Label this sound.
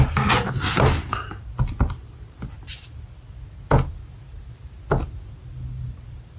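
calculator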